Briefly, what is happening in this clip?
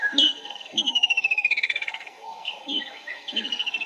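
Several birds calling over one another: repeated whistled notes that each fall in pitch, with softer low notes beneath.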